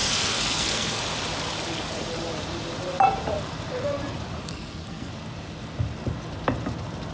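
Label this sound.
frying pan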